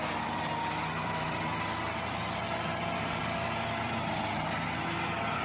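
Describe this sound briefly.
Tractor engine running steadily.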